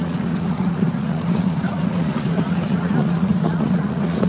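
A P-38 Lightning's twin Allison V-12 piston engines in flight, giving a steady low drone, with wind buffeting the microphone.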